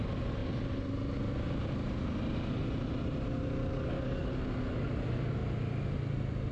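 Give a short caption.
2022 Kawasaki Z650's parallel-twin engine running under way, its pitch drifting gently up and down with the throttle, over a steady rush of riding noise.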